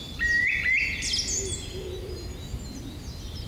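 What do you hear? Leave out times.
Small birds chirping: a string of short, high chirps repeating throughout.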